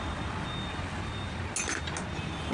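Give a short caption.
Metal clinks and short rattles of shock absorber parts and hand tools being handled, in several brief clusters, over steady background traffic noise.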